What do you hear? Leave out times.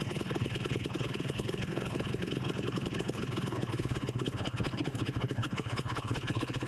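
Snowmobile engine idling steadily, a rapid even firing over a constant low hum.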